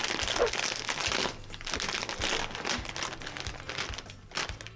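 Plastic chip bag crinkling and crackling as it is handled and pulled open at the top seam, busiest in the first few seconds and thinning out toward the end.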